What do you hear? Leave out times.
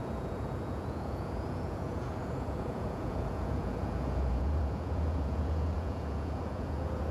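New York City subway train running.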